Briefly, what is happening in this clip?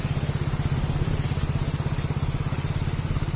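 Motorcycle engine running steadily while the bike rides through shallow floodwater.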